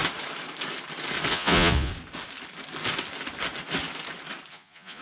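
Green bubble wrap and a clear plastic bag crinkling as they are handled and pulled off a packaged part, loudest about one and a half seconds in.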